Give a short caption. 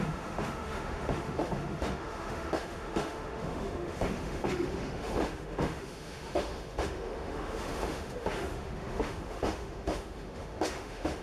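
Loaded freight boxcars rolling past close by, their wheels clacking over the rail joints in a steady rhythm of paired knocks under a continuous rumble.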